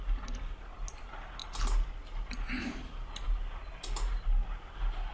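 Computer mouse clicking a few times at irregular intervals, some clicks in quick pairs, over a faint low hum.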